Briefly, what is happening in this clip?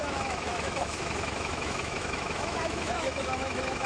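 Minibus engine running at low revs while the bus creeps forward, with a steady high whine over it. Voices of onlookers call out over the engine.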